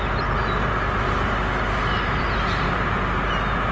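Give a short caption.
Steady low rumble and hum of the approaching ferry Mecklenburg-Vorpommern carrying across the harbour water.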